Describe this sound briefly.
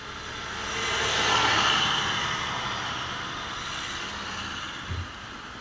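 A bus passing by on the road.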